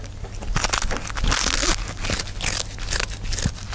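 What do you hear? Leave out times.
A cat biting and chewing a dried fish, making a steady run of small crisp crunches.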